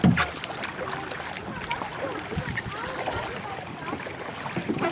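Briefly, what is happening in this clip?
Kayak paddling on a lake: a steady wash of water swishing and dripping from the paddle blades, with scattered knocks.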